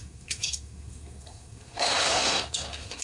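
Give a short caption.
A man chewing a mouthful of cooked rice, with scattered small clicks.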